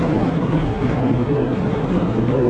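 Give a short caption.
Motorboat engine running steadily on the water, with wind on the microphone.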